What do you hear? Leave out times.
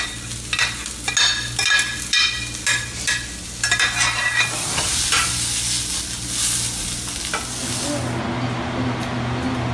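Onion and beans sizzling in a frying pan as they are stirred with a utensil.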